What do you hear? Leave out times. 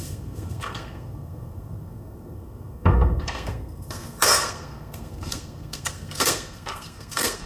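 Wooden interior door being shut.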